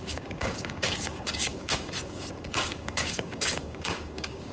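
A deck of oracle cards being shuffled by hand: an irregular run of quick, sharp card flicks and slaps.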